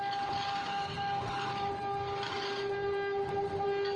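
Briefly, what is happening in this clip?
Wood lathe running with a steady, high-pitched hum while the spinning wooden vase is sanded by hand.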